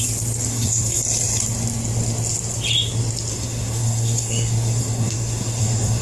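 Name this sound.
garden hose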